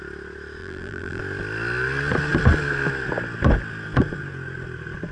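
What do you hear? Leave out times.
Dirt bike engine running under way on a trail, its pitch rising and falling as the throttle opens and closes, with frequent sharp knocks and clatter.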